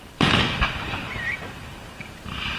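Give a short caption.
Fireworks display.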